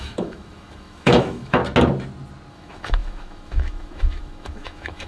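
Three loud knocks close together about one and a half seconds in, followed by lighter taps and clicks: hard objects being handled and set against each other.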